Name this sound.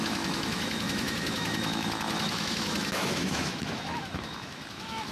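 gunshot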